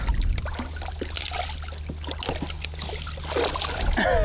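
Boat's outboard motor running low and steady under wet splashing and rustling as a hooked bass is worked out of a thick weed mat, with a few sharp knocks. A short grunting voice sound comes near the end.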